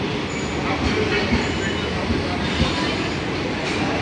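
Indian Railways passenger coaches rolling past along the platform: a steady, even rumble of steel wheels on the rails.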